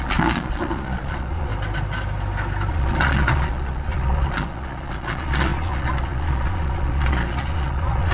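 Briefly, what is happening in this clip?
Diesel engine of a JCB 3DX backhoe loader running steadily, with scattered sharp knocks and clanks across it.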